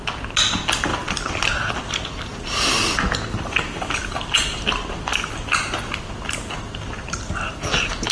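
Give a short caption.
Close-up mouth sounds of eating braised octopus: wet chewing, lip smacks and clicks.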